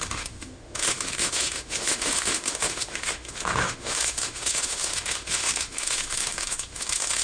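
Thin clear plastic bag crinkling and crackling in quick, irregular bursts as fingers squeeze and pull at it to open it, with a short lull about half a second in.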